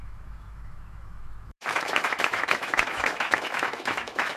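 A low rumble cuts off abruptly, and after a moment an audience breaks into applause, many hands clapping in a dense patter.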